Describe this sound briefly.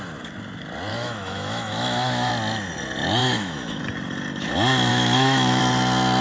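Small two-stroke petrol engine of a 1/5-scale VRX DVS gas RC buggy running while the car is driven. The revs rise and fall again and again.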